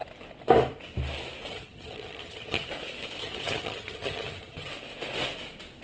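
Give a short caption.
Plastic mailer bag crinkling and rustling as it is handled and opened by hand.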